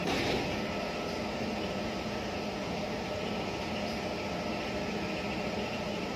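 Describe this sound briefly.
Steady background hum.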